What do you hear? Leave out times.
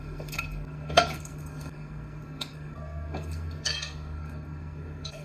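Steel ladle clinking and knocking against a funnel and glass jar as thick eggplant-and-tomato stew is ladled in: a handful of scattered clinks.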